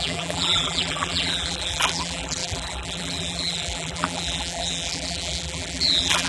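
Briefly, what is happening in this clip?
Wild birds chirping: many short, high, falling notes repeated throughout, over a faint steady high-pitched hiss, with a few sharp clicks.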